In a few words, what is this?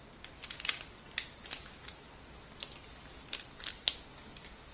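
clicks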